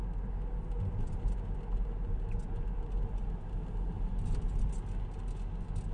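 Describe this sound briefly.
Steady low rumble of engine and tyre noise heard inside the cabin of a moving diesel car.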